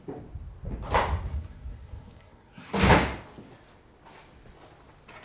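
Two door sounds, each a short bang, about a second in and again, louder, about three seconds in.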